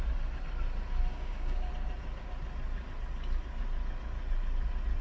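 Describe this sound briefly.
Car driving in city traffic: a steady low rumble of engine and road noise.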